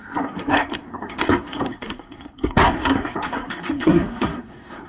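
Stainless steel front panel of a Bosch dishwasher door being pulled off by hand: a series of sharp metal knocks and clicks with some rattling, the loudest about one and a half seconds in and again near three seconds.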